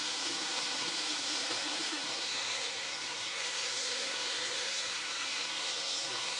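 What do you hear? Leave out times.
EZDIY-FAB 120 mm, 4000 RPM, 200 CFM cooling fan running in the open with no enclosure around it: a steady whine with overtones over a loud rush of air.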